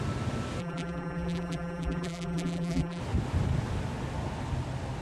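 Strong, gusty thunderstorm wind blowing through trees and buffeting the microphone: a steady rushing noise with uneven low rumbling gusts.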